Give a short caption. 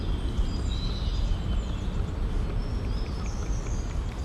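Woodland ambience: a steady low rumble with songbirds chirping and calling on and off above it.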